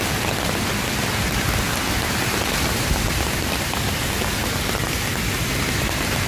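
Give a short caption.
Steady, heavy rain falling and splashing on hard surfaces, with a dense patter of individual drop taps throughout.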